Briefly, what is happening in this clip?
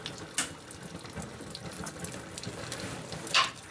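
Quench oil hissing and crackling with flames on its surface as red-hot tool-steel tappets are plunged in from the heat-treating furnace.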